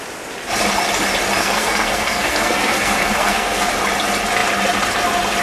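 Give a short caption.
Hot-spring water welling up from a pipe outlet and churning in a pool.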